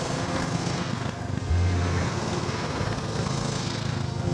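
Royal Enfield motorcycles riding past one after another, engines running with a rapid, even exhaust beat.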